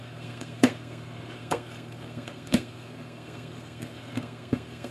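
Cardboard jigsaw puzzle pieces being handled and set down on a table: irregular sharp clicks and taps, two louder ones about a second in and near the middle, over a steady low background hum.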